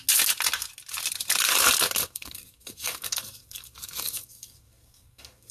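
Foil Pokémon trading-card booster pack wrapper torn open by hand, with two loud rips about half a second and one and a half seconds in. Lighter crinkling of the foil follows as the cards are slid out.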